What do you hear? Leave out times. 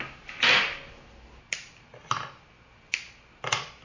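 A knife chopping a bar of chocolate on a wooden cutting board.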